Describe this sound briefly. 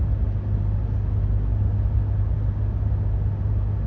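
Steady low rumble of road and engine noise inside a vehicle's cabin while it cruises along a highway.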